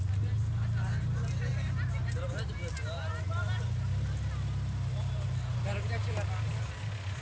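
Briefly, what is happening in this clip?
Fiat 126p's small air-cooled two-cylinder engine labouring in deep mud, its pitch rising and falling as it is revved.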